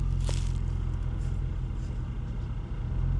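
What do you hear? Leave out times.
A motor vehicle's engine running steadily at a constant speed, with a few light knocks and clicks.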